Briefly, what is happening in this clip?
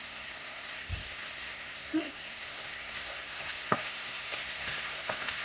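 Chicken pieces frying and browning in a pan, a steady sizzle, with a few light knocks scattered through it.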